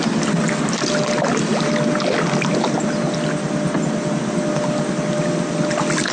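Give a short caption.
A kayak being paddled through flooded brush: paddle strokes dipping and dripping in shallow water, with irregular knocks and scrapes as the paddle and hull brush against branches and debris.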